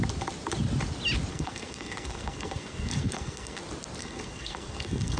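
Sparrows pecking seed from a feeder tray: many quick, irregular ticks and taps of beaks on seed and tray, with a couple of brief faint chirps. A low rumble comes at the start and again near the end.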